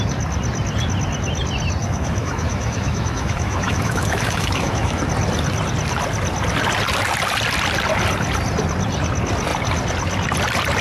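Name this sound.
water and wind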